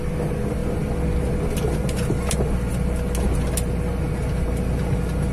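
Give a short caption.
Semi-truck's diesel engine running steadily at low speed on a rough dirt road, heard from inside the cab.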